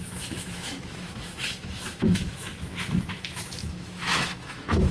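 Scattered rustles and knocks from handling, with a thump about two seconds in and a louder thump near the end.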